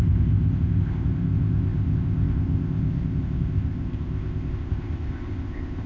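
Steady low hum with a rumble underneath, unchanging throughout.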